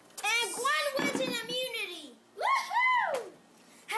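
A child's voice making high, sliding squeals with no words, two of them rising and falling near the end, and a single thump about a second in.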